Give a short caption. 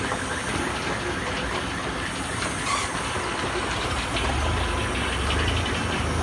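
Antique engine running steadily as it belt-drives a sawmill.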